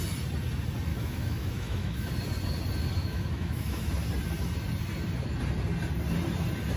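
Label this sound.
freight train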